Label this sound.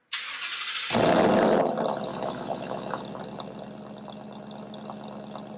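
car exhaust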